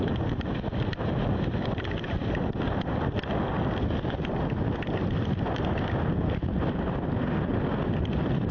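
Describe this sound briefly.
Strong storm wind buffeting the microphone.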